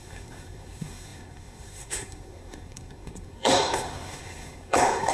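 Plastic squeeze bottle of fluorescent paint being squeezed: three sharp sputtering squirts, each starting suddenly and fading within about half a second.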